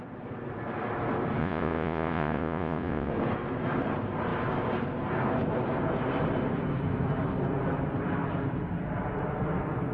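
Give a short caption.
Airplane engine noise of a plane flying past.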